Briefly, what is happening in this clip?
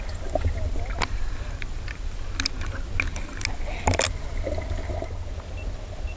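Underwater sound picked up by a submerged camera: a steady low rumble with gurgling water and scattered faint clicks and knocks.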